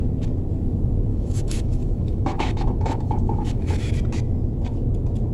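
A few short, faint scrapes and rubs from handling acrylic paint cups, over a low steady room hum.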